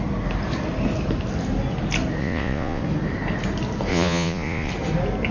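Close, wet eating sounds of a man eating rice and fish curry by hand: chewing with scattered lip smacks and clicks, and a louder wet mouthful sound about three and a half seconds in.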